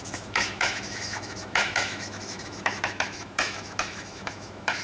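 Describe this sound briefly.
Chalk writing on a chalkboard.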